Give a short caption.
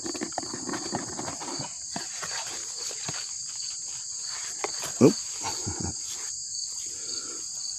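Crickets chirring steadily in a high pitch throughout.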